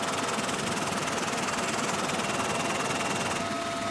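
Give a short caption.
Helicopter in flight heard from aboard, with the cabin open to the air: loud, steady rotor and engine noise with a constant high turbine whine. The tone of the noise changes abruptly several times.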